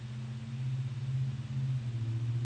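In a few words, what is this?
drone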